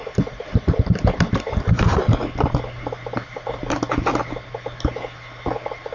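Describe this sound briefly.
Computer keyboard keystrokes in irregular runs and mouse clicks as form fields are typed in and dropdowns picked.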